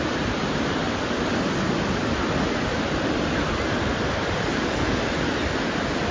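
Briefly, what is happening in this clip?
Small waves breaking and washing up a sandy beach: a steady, even surf noise.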